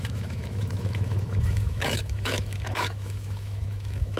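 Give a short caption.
Steel ladle stirring and scraping through a thick onion-tomato masala in a clay pot.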